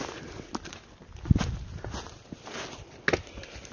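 Footsteps pushing through leafy woodland undergrowth, uneven and irregular, with a few sharp cracks.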